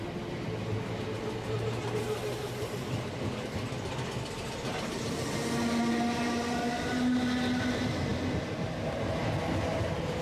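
South West Trains Class 455 electric multiple unit running past along the platform: a steady rumble of wheels on rail, with a whine from the traction motors and gears.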